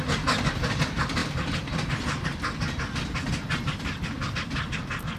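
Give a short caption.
Replica Civil War-era 4-4-0 steam locomotive working under steam, its exhaust beating rapidly.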